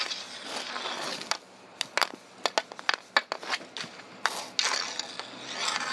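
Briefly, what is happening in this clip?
Hockey stick blade striking a plastic street hockey ball on asphalt: many sharp clacks at uneven intervals, with stretches of the blade scraping along the pavement.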